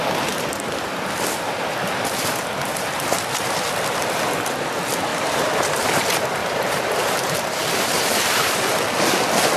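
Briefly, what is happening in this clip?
Steady rushing of a flowing creek, with crackling of dry leaves and brush underfoot.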